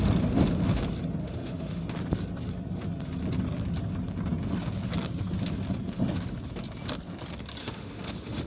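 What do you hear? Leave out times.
Vehicle driving along a rough mountain road: a steady low rumble of engine and tyres, with many knocks and rattles as it jolts over the surface.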